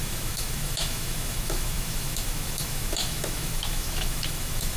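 Light, sharp clicks from a computer mouse and keyboard being worked, about two a second at uneven spacing, over a low steady hum.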